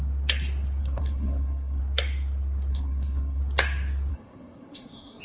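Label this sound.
crabs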